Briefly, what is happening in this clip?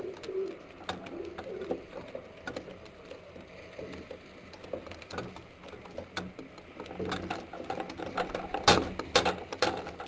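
Homing pigeons cooing in the loft.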